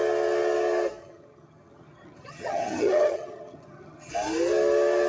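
Chime train whistle, several notes sounding together over a steam hiss, blown twice. The first blast stops about a second in. A short wavering pitched sound comes near three seconds. The second blast slides up into the chord about four and a half seconds in and is held.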